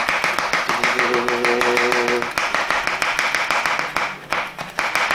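Fast, even light tapping, about nine taps a second, on a plastic powder-funnel case fitted upside down on a plastic water bottle's neck, knocking supplement powder down into the water.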